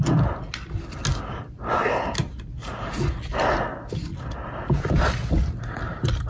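Scattered plastic clicks and knocks with short rustling bursts and a few dull thumps: a Whirlpool dishwasher drain pump being twisted loose and pulled out of its housing by hand.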